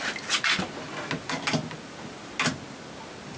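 A quick run of light clicks and knocks from butter being scraped off a churner's blade into a steel pot, the loudest about three quarters of half a second in and one more near the end.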